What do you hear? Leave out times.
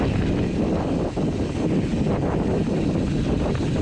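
Mountain bike riding fast down a dirt singletrack: knobby tyres rolling on dirt, with frequent short rattles and knocks from the bike over bumps and roots, and wind rushing over the microphone.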